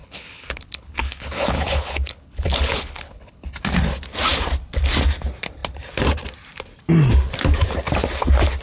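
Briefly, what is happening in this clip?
Hands handling packaging and parts.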